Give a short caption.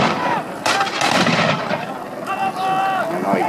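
Scattered black-powder gunfire.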